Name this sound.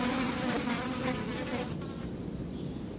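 fly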